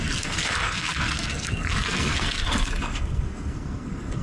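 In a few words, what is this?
water splash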